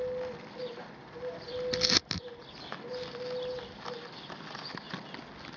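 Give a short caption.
Outdoor birdsong: repeated short, high, falling chirps over a low steady note that keeps breaking off and starting again.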